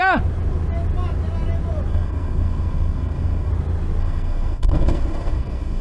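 A truck's diesel engine idling with a steady low rumble, heard from inside the cab. About five seconds in there is a single loud thump.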